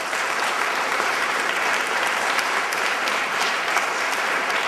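Audience applauding steadily, a dense wash of many hands clapping.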